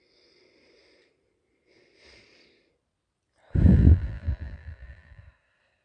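A woman breathing deeply as a breathing exercise: two soft breaths, then a loud, long exhale about three and a half seconds in that fades away over a couple of seconds.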